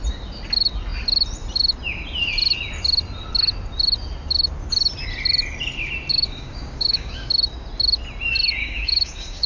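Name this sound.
cricket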